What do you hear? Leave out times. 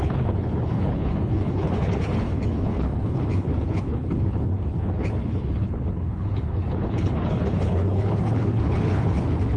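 Zamperla Windstorm roller coaster train running on its steel track: a loud, steady rumbling of the wheels.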